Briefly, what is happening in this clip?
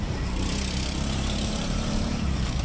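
Auto-rickshaw engine running steadily, heard from inside the open cabin while riding through traffic, with road and traffic noise around.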